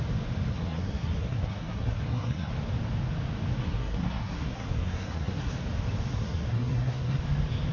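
Steady low rumble of outdoor background noise with no distinct calls or other events.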